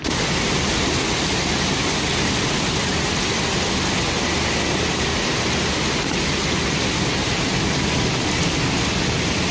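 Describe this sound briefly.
Heavy rain pouring down.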